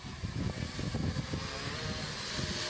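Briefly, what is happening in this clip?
Homebuilt quadcopter's motors and propellers buzzing. The buzz grows loud as it flies in close past the microphone.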